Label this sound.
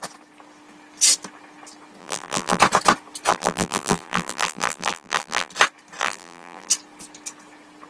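knife chopping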